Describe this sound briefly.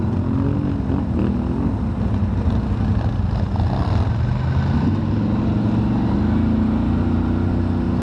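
ATV engines running on the move, the nearest one's pitch rising and falling with the throttle.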